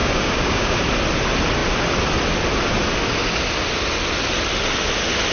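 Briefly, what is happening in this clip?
Steady rushing of the Upper Düden Waterfall, water falling and cascading in an even, unbroken noise.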